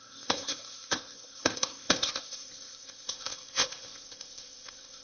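Sliced onion sizzling as it hits hot oil in a kadai along with cumin and green chillies. A steady hiss runs under a few sharp taps of a spoon against the pan and bowl, most of them in the first four seconds.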